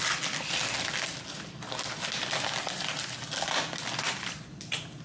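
A clear plastic zip-top bag and the papers inside it crinkling and rustling as hands pull items out of it. The rustling is irregular, with a couple of louder crackles a little after three and a half seconds in.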